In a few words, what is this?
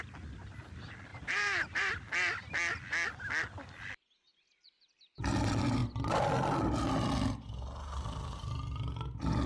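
dog, duck, lion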